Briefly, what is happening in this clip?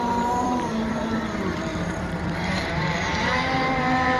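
Petrol radio-controlled boats running flat out across the water, their small two-stroke engines whining high, the pitch dipping and rising as they turn and throttle.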